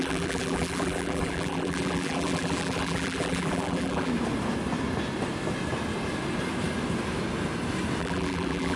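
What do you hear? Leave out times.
2TE25KM twin-section diesel locomotive approaching and passing.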